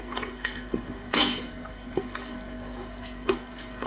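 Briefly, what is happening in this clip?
Close-up eating sounds of pounded yam fufu with okra soup eaten by hand.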